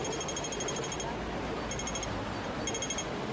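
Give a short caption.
Audible pedestrian crossing signal ticking.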